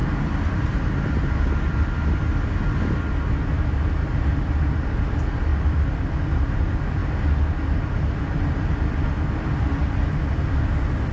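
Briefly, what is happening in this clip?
X40 double-deck electric multiple unit running along the line, heard from inside the driver's cab as a steady low rumble of wheels and running gear.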